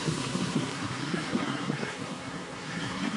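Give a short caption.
Moving vehicle's engine and road noise, with wind buffeting the microphone and frequent short knocks and rattles.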